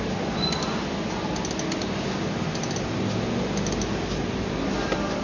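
Computer keyboard keys tapped in three short, quick bursts about a second apart, over a low steady hum.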